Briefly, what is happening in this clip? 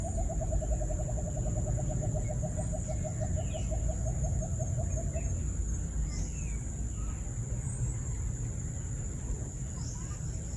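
Outdoor dusk ambience over tropical forest: a steady high-pitched insect drone and scattered short bird chirps over a low background rumble that slowly fades.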